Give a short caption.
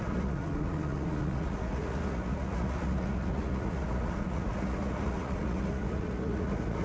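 Supercharged 6.2-litre HEMI V8 of a widebody Dodge Charger Hellcat heard from inside the cabin at highway speed, with road noise underneath. The engine pitch climbs hard under acceleration and drops back several times.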